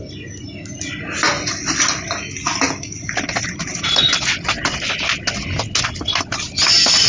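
Metal spoon mixing cut drumstick pieces into thick chilli pickle paste in a steel bowl: irregular clinks and knocks of the spoon and vegetable pieces against the steel, with a longer scrape near the end.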